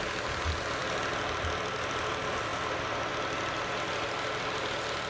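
A tractor-driven wheat thresher running steadily, giving a dense, even mechanical din with a faint steady whine. It cuts out for an instant near the end.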